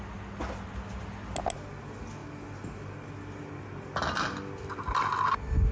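Kitchenware being handled on a table: two sharp clicks about one and a half seconds in, then scraping and rustling as hands work in a glass bowl and pick up small items, with low thumps starting near the end.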